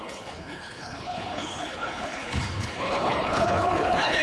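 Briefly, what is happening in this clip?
A basketball being dribbled on a hardwood gym floor, with a few low thuds of the ball.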